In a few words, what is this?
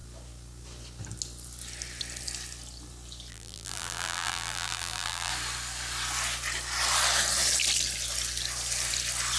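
water tap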